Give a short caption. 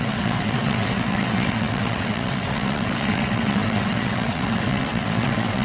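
A steady low hum like an engine idling.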